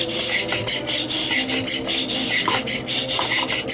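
Small hobby servo motors in a biped robot's legs buzzing and grinding through their plastic gears as they drive a dance motion, a rasping noise in quick repeated pulses.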